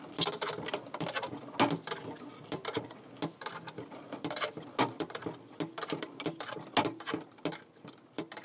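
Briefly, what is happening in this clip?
Steel winding bars clinking and clicking in the winding cone of a garage door torsion spring as the spring is unwound a quarter turn at a time to release its tension.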